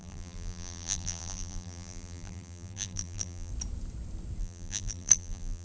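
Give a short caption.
Low wind rumble on the microphone, with short, high-pitched chips scattered through it in small clusters of two or three.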